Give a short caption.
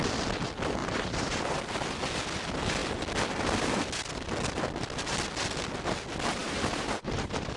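Hurricane wind buffeting the microphone over the rush of heavy storm surf breaking on rocks and the shore, gusting unevenly.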